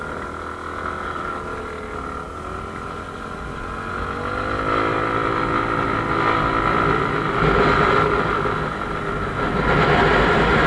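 Motorcycle engine running, then rising in pitch about three and a half seconds in as the bike pulls away and speeds up, with rushing wind noise growing louder near the end.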